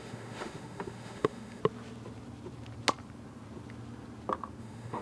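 Aerosol spray can being handled: a few light clicks and one sharp plastic snap about three seconds in as the cap comes off. Under it runs a steady low buzzing hum.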